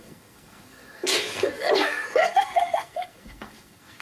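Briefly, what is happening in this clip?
A person laughing.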